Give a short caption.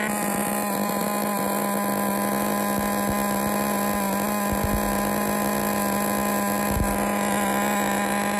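Tamiya FR-32FX 5.2 cc nitro engine idling steadily as it warms up on its first run.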